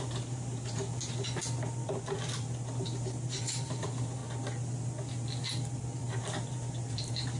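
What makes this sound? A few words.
hardware handling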